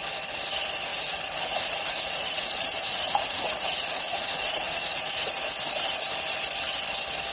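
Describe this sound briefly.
Night insect chorus: crickets trilling in a steady, high-pitched, unbroken pulse, with faint steady lower tones beneath.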